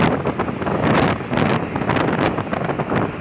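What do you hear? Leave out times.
Wind rushing over the microphone and road traffic noise while travelling in a moving vehicle, rising and falling in gusts.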